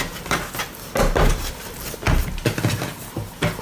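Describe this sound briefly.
Hands pressing, patting and stretching a soft flour-and-water dough on a wooden tabletop: scattered soft slaps and thuds, with a few sharper knocks on the wood.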